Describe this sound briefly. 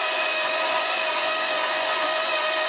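A handheld rotary tool running with a steady whine as its burr grinds a metal sword pommel.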